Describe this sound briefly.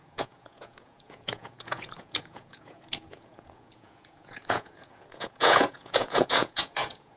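Close-miked chewing and mouth sounds of a person eating rice and fish curry by hand.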